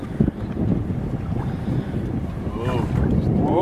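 Wind buffeting the microphone on a small fishing boat at sea, a dense low rumble throughout. Near the end a person gives two short exclamations.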